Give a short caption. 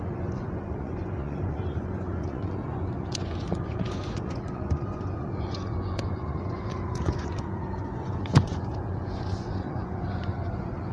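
Steady outdoor city hum of distant traffic.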